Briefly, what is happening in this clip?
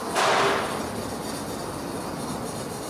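Small hand-held sharpening stone rubbed along the steel of a katana blade.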